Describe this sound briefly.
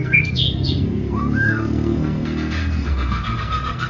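Many small birds chirping busily in quick, overlapping short calls, over a low steady background hum.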